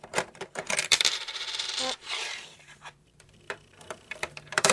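A Lego coin-operated candy machine worked by its lever: plastic bricks clicking while a nickel clatters and rattles through the plastic mechanism. A dense clatter comes about a second in, and there is a burst of sharp clicks near the end.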